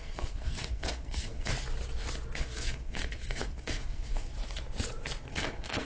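A deck of tarot cards being shuffled by hand: a quick, irregular run of soft card clicks and slaps, several a second.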